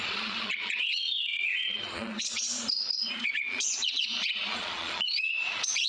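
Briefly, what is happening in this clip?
Caged chestnut-capped thrush (anis kembang) singing loudly, a fast, varied run of chirps, whistled slurs and trills with hardly a pause.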